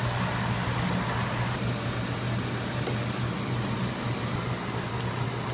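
Steady fan-like hum with a single sharp click about three seconds in. Near the end, water starts pouring from an electric kettle into a pot of vegetables.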